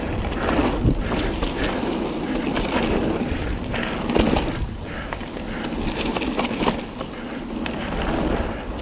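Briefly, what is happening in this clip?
Mountain bike riding down a dirt trail: tyres rolling and skidding over dirt and roots, with frequent rattles and knocks from the bike over bumps.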